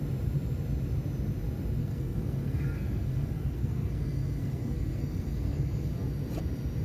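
Steady cabin noise inside a Boeing 737-800 beside the wing, from its CFM56-7B turbofan engine and the airflow, a deep, even drone during the descent to land.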